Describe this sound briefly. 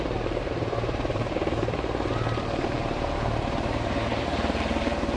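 A formation of three large military helicopters flying low overhead.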